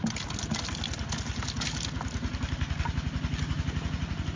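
A small engine idling steadily with a low, rapid putter. Near the start, a sharp knock and then a softer one as an eel and fish drop from a plastic bottle trap into a plastic bucket.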